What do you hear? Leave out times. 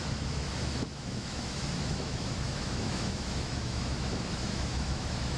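Powerboat's engines running at low speed.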